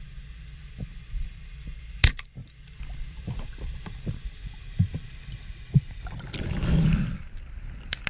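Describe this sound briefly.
Underwater sound picked up by a camera in the water as a freediver swims.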